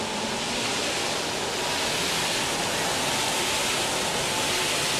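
Steady rushing air noise from air-conditioning and snow-making blowers, with a faint high tone held through it.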